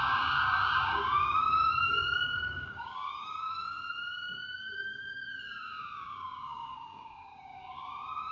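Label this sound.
siren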